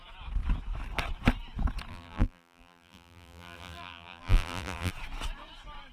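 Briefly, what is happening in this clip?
Chatter of many people talking at once under the tent, no single voice clear, broken by several loud bumps against the microphone.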